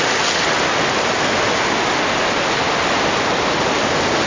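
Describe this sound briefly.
Ocean surf breaking and washing up the beach: a continuous rush of waves that swells louder several times as bigger waves break.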